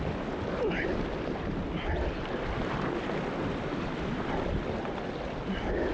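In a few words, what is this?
wind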